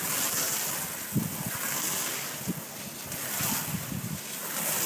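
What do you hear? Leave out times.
Low-pressure spray hissing steadily as it strikes wooden clapboard siding and runs onto a corrugated metal roof.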